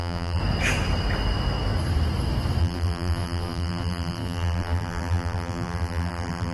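Crickets trilling steadily as two unbroken high-pitched tones over a low background rumble, with one brief high call about a second in.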